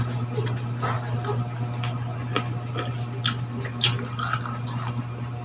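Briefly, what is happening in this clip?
Scattered clicks and taps of a metal fork against a plate of sliced green mango, with quiet chewing, over a steady low hum; one louder tap late on.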